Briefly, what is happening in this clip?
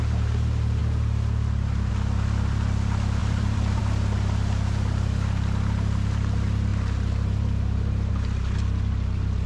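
Side-by-side UTV engine running steadily under way, with a broad rush of tyre and wind noise over it.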